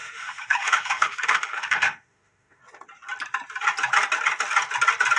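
Wire whisk beating rice water in a glass bowl with rapid strokes, stirring salt and starch paste in to make a water kimchi brine. The strokes break off briefly about two seconds in, then resume.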